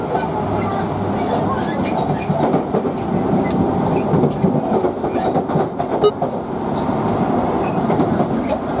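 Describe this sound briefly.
Tokyu Toyoko Line electric train running: a steady rumble of wheels and motors, with clicks of the wheels passing over rail joints.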